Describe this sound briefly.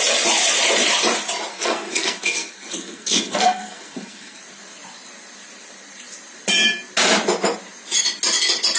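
Kitchen background noise.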